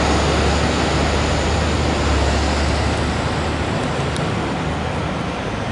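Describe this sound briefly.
A large truck's engine running close by, a low rumble over steady street traffic noise.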